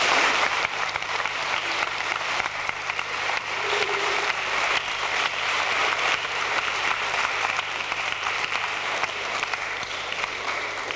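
Audience applauding, starting suddenly and keeping up steadily.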